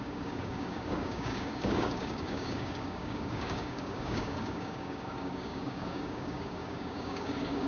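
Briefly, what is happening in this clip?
Mercedes-Benz Citaro G C2 articulated bus's engine running while the bus stands at a stop.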